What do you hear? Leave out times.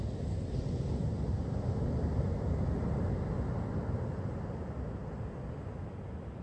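Rough storm surf breaking and washing up the beach.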